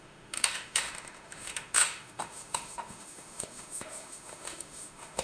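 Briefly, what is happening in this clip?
Thin aluminium llanera moulds being handled.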